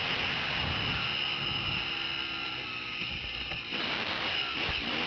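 Dirt bike engine running while riding a bumpy forest trail, heard through heavy wind noise on a helmet-mounted camera, with knocks from the rough ground. The wind eases a little past the middle, letting the engine note through, then comes back suddenly.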